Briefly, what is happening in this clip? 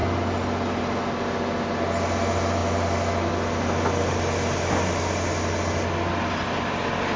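Heavy diesel construction machinery running steadily with a low hum while a high-reach demolition boom section is handled.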